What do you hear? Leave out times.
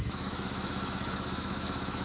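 An engine running steadily, a low, even drone.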